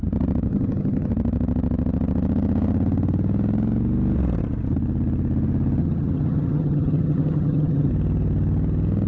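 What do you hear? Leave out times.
Triumph Scrambler 1200 XC's 1200 cc parallel-twin engine under way.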